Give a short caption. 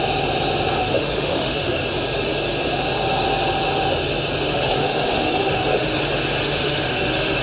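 CNC machining-centre spindle rigid-tapping holes in a metal block over a steady machine hum.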